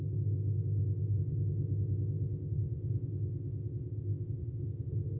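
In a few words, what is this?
gong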